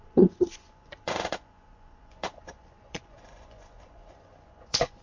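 Pink handheld glue tape runner being run along the edge of a sheet of paper: short rasps and a series of separate clicks, along with paper being handled and pressed down.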